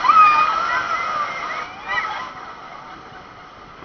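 Rushing whitewater around an inflatable raft, with excited high-pitched shrieks and laughing voices from the riders. The water noise dies away about two and a half seconds in as the raft reaches calm water.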